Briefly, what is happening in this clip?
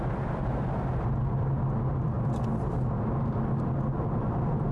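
Steady road and engine noise of a car driving, heard inside the cabin: a constant low drone with tyre hiss.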